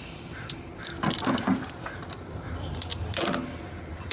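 Loose saw chain of a Craftsman electric chainsaw rattling and clinking as it is handled and fitted onto the guide bar, with scattered metallic clicks and a louder rattle near the end.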